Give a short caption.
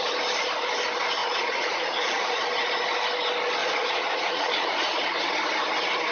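Large marine diesel engines running in a ship's engine room.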